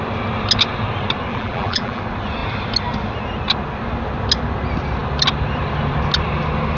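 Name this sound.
rumble and clicks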